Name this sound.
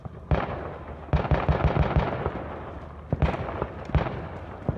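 gunshot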